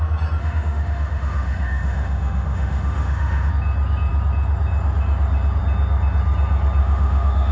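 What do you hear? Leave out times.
EMD SD45 diesel-electric locomotive's 20-cylinder two-stroke engine running with a deep, steady throb as it passes close at low speed pulling covered hoppers.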